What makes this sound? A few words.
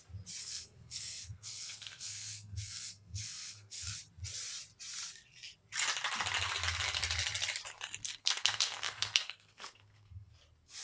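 spray paint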